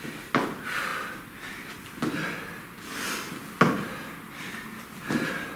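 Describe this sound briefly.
A man breathing hard through bodyweight exercise.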